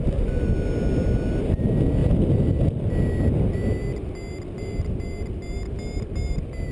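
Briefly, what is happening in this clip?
Wind rushing over the camera microphone in paraglider flight, with a variometer beeping in short tones that step up and down in pitch, the sound a vario makes in rising air.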